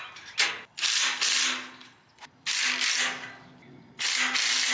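Cordless impact driver with a socket tightening nuts onto the bolts of a steel cargo basket frame. It gives a short blip under a second in, then three hammering runs of about a second each, with a steady motor whine underneath.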